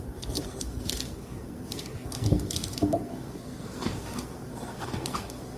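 Close-miked eating sounds: a run of short, wet mouth clicks and chewing, with two louder soft thuds about two and a half seconds in.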